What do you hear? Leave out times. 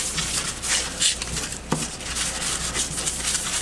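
Paper towel rubbing over a metal heatsink plate in repeated wiping strokes, cleaning off the dust and grit left by lapping, with a few light knocks.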